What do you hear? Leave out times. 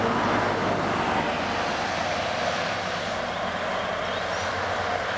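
Heavy trucks driving past on an open road, engines and tyres.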